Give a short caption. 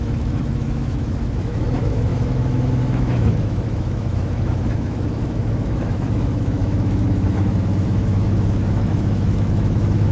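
Diesel engine of a Super C motorhome on a Freightliner chassis working up a steep mountain grade, heard from inside the cab as a steady low drone over road noise from the wet pavement.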